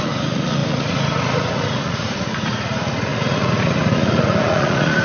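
A motor engine running steadily in the background as a low hum, growing slightly louder in the second half.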